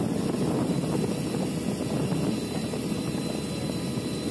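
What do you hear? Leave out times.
Speedboat engine running steadily under the rush of wind and water, a rough continuous drone.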